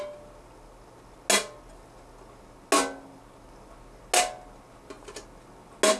Sound effects > Objects / House appliances
METLImpt-Blue Snowball Microphone, CU Lunchbox Nicholas Judy TDC
Metal lunchbox impacts.
impact, Blue-brand, metal, lunchbox, Blue-Snowball